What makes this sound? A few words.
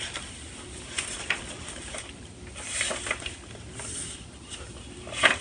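paper pages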